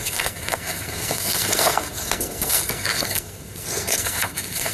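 Papers being handled and shuffled on a desk: light rustling with scattered small clicks and taps.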